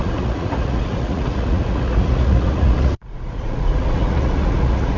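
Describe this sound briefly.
A car engine idling as a steady low hum.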